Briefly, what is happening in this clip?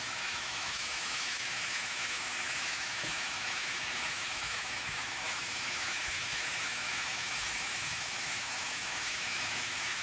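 Thin-sliced marinated sirloin sizzling steadily in an oiled nonstick frying pan on medium-high heat. A spatula stirs and turns the meat now and then, with soft scrapes and knocks against the pan.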